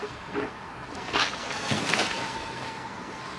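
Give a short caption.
Steady rush of surf and wind.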